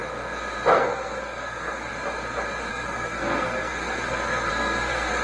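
Recorded steam locomotive sound played through the model Big Boy's Proto-Sound 3.0 speaker: a few slow exhaust chuffs about a second apart, the last about a second in, then a steady hiss that swells slightly.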